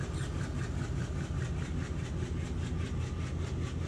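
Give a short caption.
Passenger train coaches rolling past at low speed, the wheels rumbling and clattering on the rails in quick, continuous clicks.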